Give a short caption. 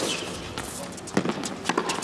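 Tennis ball struck by rackets in a doubles rally.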